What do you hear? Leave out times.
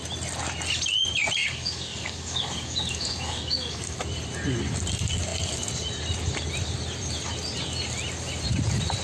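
A hand rubbing and pressing thick masala paste into a large scored whole fish.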